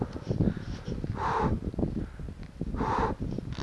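A skier's heavy breathing, a loud breath about every second and a half, over the crunch and scrape of skis moving through snow.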